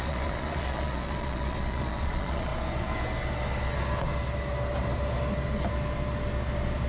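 Motorhome's automatic leveling system running: a steady motor whine over a low hum, stepping up slightly in pitch about two and a half seconds in, with two sharp clicks about a second and a half apart.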